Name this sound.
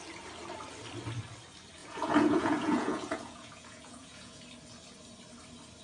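water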